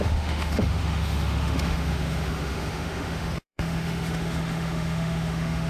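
Pickup truck engine idling steadily, heard from inside the cab, with a split-second dropout a little before four seconds in.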